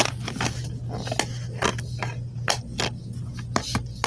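Plastic DVD case handled and snapped shut: scattered sharp clicks and taps of the hard plastic, over a low steady hum.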